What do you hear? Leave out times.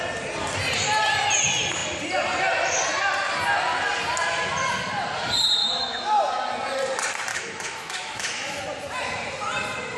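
A basketball bouncing on a gym's hardwood floor during play, with many voices from players and spectators echoing in the hall.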